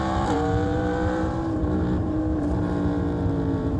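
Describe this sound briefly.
Yamaha MT-10's 998 cc crossplane inline-four engine pulling hard on the road, with wind rushing on the microphone. The note is broken briefly a few times by gear changes.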